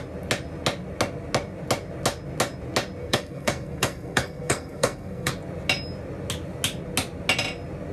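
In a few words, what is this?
hammer on anvil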